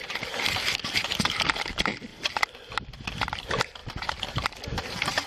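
Irregular clicks, knocks and rubbing of uniform and gear against a body-worn camera's microphone as the wearer shifts position.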